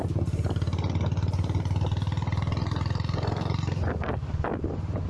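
Motorcycle engine running steadily while riding, a fast even pulsing heard from on the bike, with wind gusting on the microphone in the second half.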